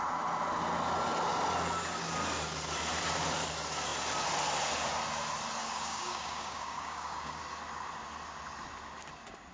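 South West-liveried diesel multiple unit passing the platform at speed, its wheels running on the rails over the steady hum of its diesel engines; the noise peaks in the first half and fades steadily as the train draws away.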